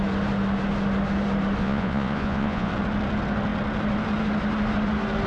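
Cascade of a mountain stream rushing down smooth bedrock chutes, a steady, unbroken sound of falling water, with a steady low hum beneath it.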